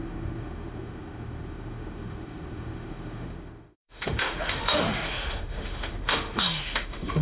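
A steady hum, then after a brief break a run of clanks, knocks and rattles from working a small portable generator engine, likely pulling its starter cord, which does not start.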